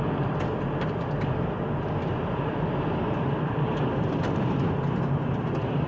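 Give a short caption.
Steady hum and road noise inside a moving car's cabin.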